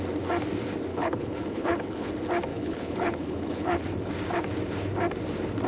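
Suzuki Swift's windshield wipers sweeping at high speed, a regular stroke about every two-thirds of a second. Underneath is the steady rush of heavy rain and wet tyres and a low engine hum, heard inside the car's cabin.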